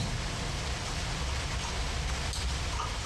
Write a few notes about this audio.
4.7.2008, 9:45, rainy morning, kitchen work, window open, raindrops on scaffold, coffee ready.